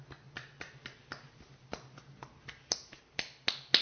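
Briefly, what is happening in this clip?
Indian head massage tapping on the scalp.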